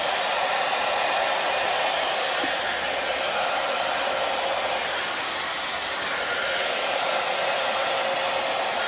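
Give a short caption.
Yiiho hair dryer blowing steadily on high, its air stream pushing acrylic paint and cell activator outward across a canvas in the bloom technique.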